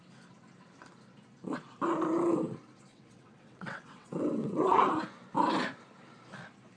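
Miniature schnauzer growling in several short bouts, the longest lasting nearly a second, worked up over his deer antler chew.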